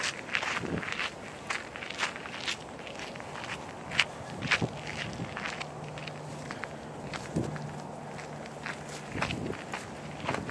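Footsteps of a person walking on a paved road, an irregular run of light scuffing steps. A low steady hum sounds through the middle of the stretch.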